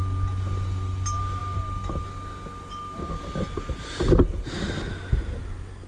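Metal wind chime ringing, a few struck notes over one lingering tone that dies away about four seconds in, above a steady low hum. About four seconds in there is a loud thump and rustle as a dog dashes past close by.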